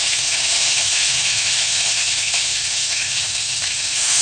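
Curry leaves sizzling with mustard and cumin seeds in hot oil in a kadhai, the tempering (phodni) stage, a steady loud hiss. Near the end the sizzle swells as chopped onion is dropped into the oil.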